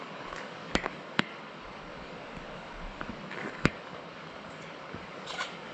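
Footsteps going down outdoor steps: a few sharp footfalls, two close together about a second in and another near four seconds, over a steady rushing hiss.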